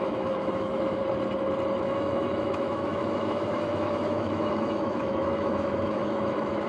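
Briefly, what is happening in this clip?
Sur-Ron X electric dirt bike riding along.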